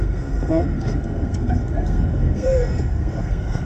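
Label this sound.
background noise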